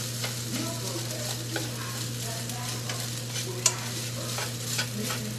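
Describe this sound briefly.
Garlic fried rice sizzling in a frying pan as it is stirred and turned with a spatula, with scattered sharp clicks of the spatula against the pan. A steady low hum runs underneath.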